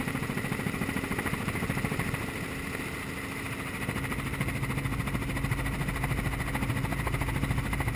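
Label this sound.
helicopter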